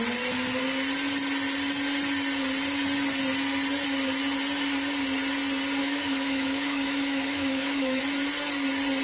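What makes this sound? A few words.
blender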